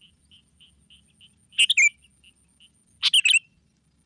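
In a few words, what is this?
bulbul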